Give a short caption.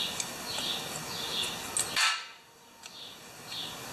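Small metal clicks and taps as a lawn mower carburetor is worked apart by hand over a steel pan, with a few sharper clinks of parts.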